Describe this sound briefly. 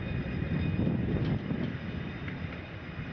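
Crane engine running steadily while lifting a boat, a continuous mechanical rumble.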